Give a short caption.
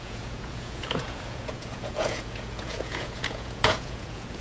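Light scattered clicks and taps of pens being handled and set into fabric pen pockets.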